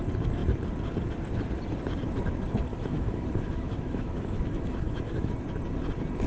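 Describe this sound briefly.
Wind rumble on the microphone and tyre noise from an electric bicycle riding steadily at about 25 km/h, with a faint steady whine above the rumble.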